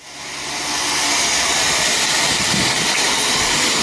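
Steady outdoor background noise with a low rumble, fading in from silence over the first second and then holding steady.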